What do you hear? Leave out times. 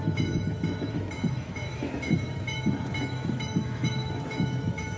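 Steam locomotive WMSR 1309, a 2-6-6-2 articulated Mallet, chuffing hard as it pulls away with a train, its exhaust beats coming quick and uneven.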